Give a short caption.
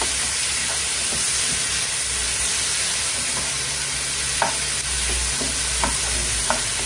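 Chopped tomatoes and onions sizzling in hot oil in a frying pan while a wooden spatula stirs them, with scattered knocks and scrapes of the spatula against the pan.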